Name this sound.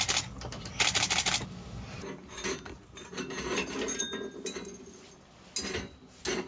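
coal stove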